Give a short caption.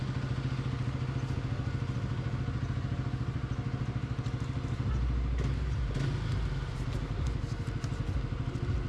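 Motorcycle engine running steadily at low speed.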